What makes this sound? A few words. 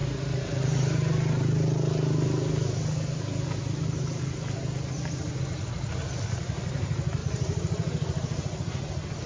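engine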